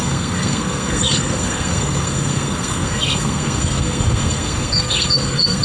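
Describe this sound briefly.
Hummingbirds chipping around nectar feeders.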